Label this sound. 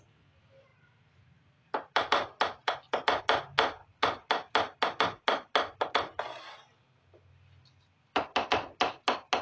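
plastic toy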